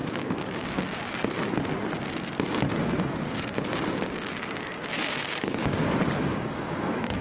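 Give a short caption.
Aerial fireworks display.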